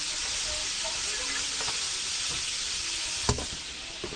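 Steaks sizzling steadily in a hot frying pan as they are turned with tongs, with one sharp knock about three and a half seconds in.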